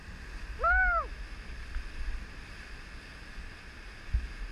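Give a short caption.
Rushing whitewater of a river rapid in high water, a steady roar of churning water.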